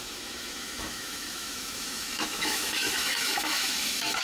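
Onion, smoked meat and sausage sizzling in lard in a large stainless steel pot, steaming with wine vinegar just added. From about two and a half seconds in, a spoon stirs the pot with irregular scraping strokes.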